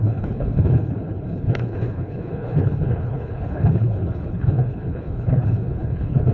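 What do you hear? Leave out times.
Double-stack intermodal freight cars rolling past.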